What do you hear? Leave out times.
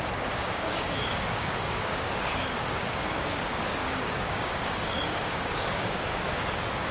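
A steady rushing outdoor background noise with an unbroken chorus of very high, thin twittering calls above it, fitting a flock of long-tailed tits with newly fledged young, plus a few short bird notes lower down.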